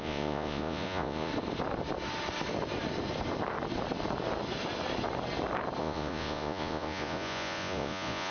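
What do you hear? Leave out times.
Steady drone of ship's deck machinery.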